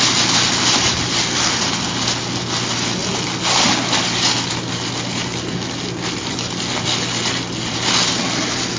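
Thin clear plastic sheet crinkling and rustling as it is handled and wrapped around the neck, with brief louder crinkles about halfway through and near the end.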